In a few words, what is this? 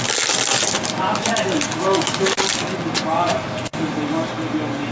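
plastic wrapper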